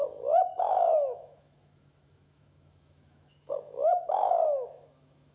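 Spotted dove cooing: two three-part calls about three and a half seconds apart, each a short note followed by two longer coos that bend up and fall away.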